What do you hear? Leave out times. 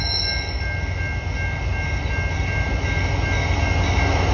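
Approaching CN freight train.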